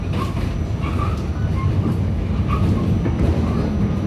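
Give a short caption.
Inside a moving R46 subway car: the steady rumble of wheels on rail with clickety-clack over rail joints.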